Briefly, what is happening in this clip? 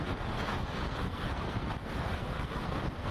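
Steady rush of wind over a microphone mounted on the outside of a car at freeway speed, mixed with tyre and road noise.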